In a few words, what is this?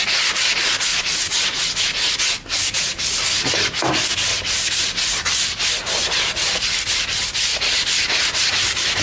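sanding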